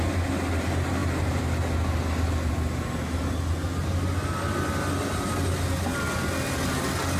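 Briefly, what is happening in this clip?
Large Liebherr R 984 hydraulic excavator working: its diesel engine drones steadily under load while it digs and swings a bucket of earth.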